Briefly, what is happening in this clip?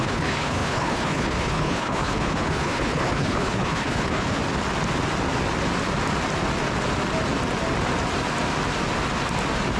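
Heavy rain falling steadily, a loud, even, unbroken hiss of rain on surfaces. A faint steady tone hums under it, the buzz that the uploader puts down to a fault in the camera stabilizer.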